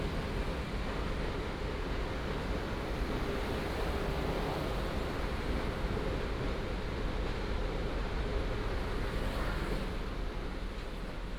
太平區太堤東路99號, Taichung City - Next to the gravel yard
Next to the gravel yard, Traffic sound, Sand treatment plant, Binaural recordings, Sony PCM D100+ Soundman OKM II
Taiping District, Taichung City, Taiwan, 1 November, 17:04